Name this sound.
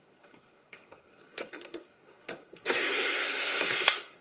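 cordless screwdriver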